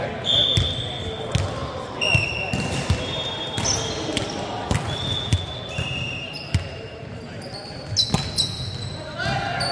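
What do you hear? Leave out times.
Indoor volleyball play on a hardwood gym court: many short, high-pitched squeaks of sneakers on the floor, sharp slaps of the ball being hit and bouncing, and players' voices calling out.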